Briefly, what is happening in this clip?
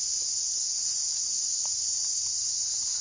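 Steady, high-pitched insect chorus, with faint rustles and small ticks underneath.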